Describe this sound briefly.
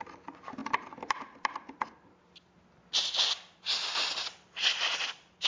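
A few light clicks and knocks of a hand tool working in the holes of a wooden chair seat.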